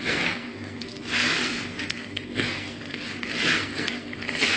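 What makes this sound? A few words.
food mixing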